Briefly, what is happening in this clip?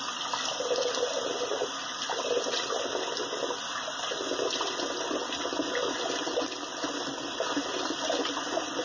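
Bathroom sink tap running steadily, with irregular splashing as water is brought up to the face to re-wet it before shaving.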